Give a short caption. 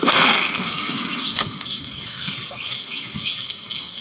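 A fishing rod being cast.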